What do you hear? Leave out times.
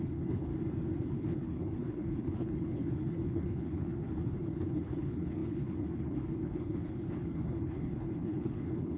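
Steady low rumble inside the cabin of a Boeing 737-800 in flight, from its CFM56-7B engines and the airflow along the fuselage.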